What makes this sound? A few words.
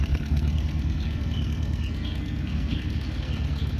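tractor engine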